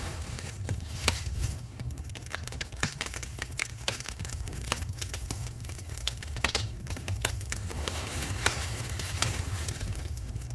Soundscapes > Nature
Burning bean shells 11/30/2024
Burning bean shells
burning-fire, fire, bean